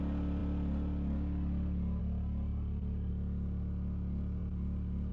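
A motor running loud and steady at a constant pitch, with no rise or fall in speed. It starts and stops abruptly.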